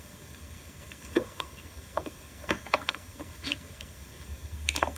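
Light irregular clicks and taps of handling as a loaded plastic Stratocaster pickguard, pickups and wiring still attached, is lifted off the guitar body, with a quick cluster of clicks near the end. A faint low hum runs underneath.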